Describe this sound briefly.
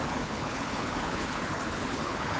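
Road traffic: cars passing by on a busy street, a steady hum that swells and fades as vehicles go by.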